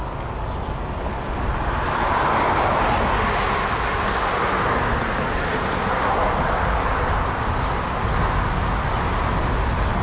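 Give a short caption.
Wind rumbling on a bike-mounted camera's microphone while cycling.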